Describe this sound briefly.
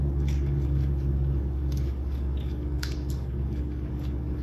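Hands rolling a filled flour tortilla wrap, giving faint soft rustles and a few small clicks over a steady low room hum.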